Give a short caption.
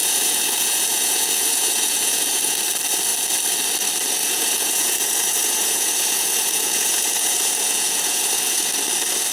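Self-shielded flux-cored arc welding (FCAW-S) with .035" E71T-GS wire at 18.5 volts and 300 wire feed speed.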